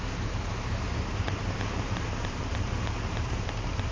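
Steady rush of floodwater and rain with a low rumble underneath. Faint regular ticks, about three a second, begin about one and a half seconds in.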